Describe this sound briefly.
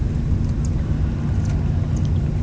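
A steady low engine rumble with a constant pitch, with many faint, short, high ticks scattered through it.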